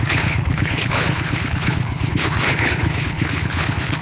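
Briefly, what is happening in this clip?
A small engine running steadily at one speed.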